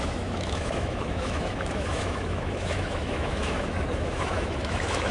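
Shallow seawater lapping and sloshing gently as people wade through it, over a steady low rumble of wind on the microphone.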